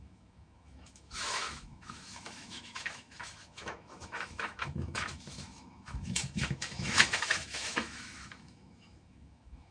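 Paper instruction booklet being handled and its pages turned and pressed flat: rustling swishes and crinkles, loudest about five and a half to seven and a half seconds in, then dying away.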